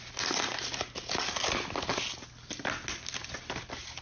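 A paper envelope being torn open and handled: dry crinkling and tearing of paper in quick crackles, thickest over the first two and a half seconds, then sparser.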